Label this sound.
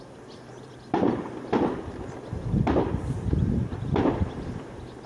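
fireworks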